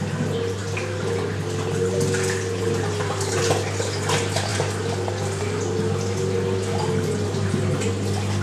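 Water circulating in a reef aquarium, trickling and splashing steadily with a few louder splashes, over a steady low hum.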